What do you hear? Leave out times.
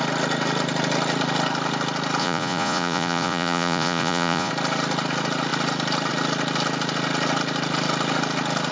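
Honda four-stroke lawn mower engine running at a steady speed while it turns a GM 3-wire alternator with its fields energized: the engine is under the alternator's load, charging a 12-volt battery at about 14.5 volts.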